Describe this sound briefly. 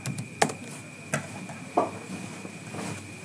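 Scattered clicks of a computer mouse and keyboard, several in quick pairs, over a faint steady high-pitched tone and room hiss.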